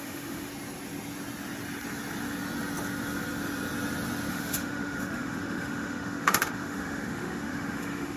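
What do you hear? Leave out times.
Ultra Optics lens hard-coating machine running with a steady mechanical hum and a few sharp clicks.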